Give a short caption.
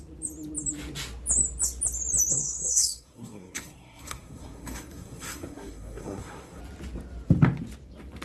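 Baby otters calling with high, wavering chirps and squeaks, the calls of hungry pups, in two spells.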